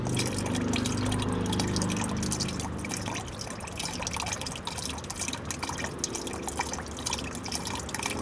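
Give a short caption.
Liquid bleach pouring from a plastic gallon jug into a plastic bucket of CDs, glugging and splashing onto the discs.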